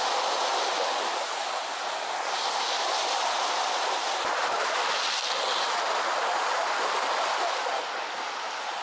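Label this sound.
ocean waves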